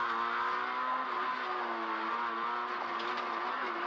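Fiat Seicento Kit Car rally engine heard from inside the cabin, pulling in second gear at fairly steady revs. The pitch rises slightly at first, dips briefly about a second in, then holds.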